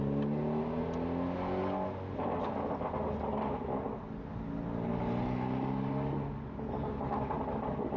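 The turbocharged 1.5-litre four-cylinder of a 2017 Civic Si with a catless downpipe and muffler delete, heard from inside the cabin, accelerating gently. Its note rises twice with a gear change between. Near the end the exhaust crackles and pops as the throttle is released.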